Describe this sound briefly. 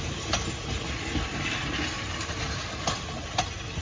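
Passenger coaches of a Thai train rolling past close by.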